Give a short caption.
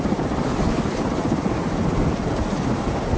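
Military transport rotorcraft's rotors running while it sits on the ground, with the rotor downwash buffeting the microphone: a steady, dense rush of noise, heaviest in the low end.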